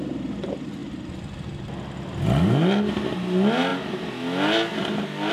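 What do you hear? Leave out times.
Porsche Boxster Spyder's flat-six, breathing through a SOUL Performance exhaust with turndown tips, revved in place in two runs of quick blips, each rising and falling in pitch.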